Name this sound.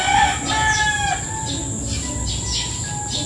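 rooster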